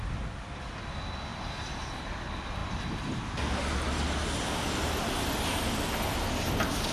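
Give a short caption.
City street traffic noise: an even hiss of passing cars with a low rumble underneath.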